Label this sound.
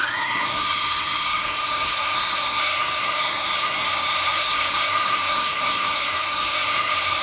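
hair clippers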